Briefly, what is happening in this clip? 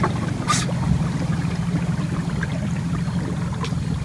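Outboard motor of a small river boat running steadily.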